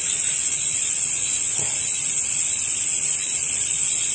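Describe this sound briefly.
Night insect chorus, mostly crickets, keeping up a steady high-pitched trill.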